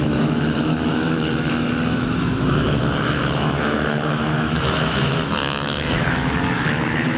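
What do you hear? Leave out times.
Supermoto race motorcycles running hard on track, their engines revving with the pitch climbing and falling repeatedly as the riders accelerate, shift and brake through corners.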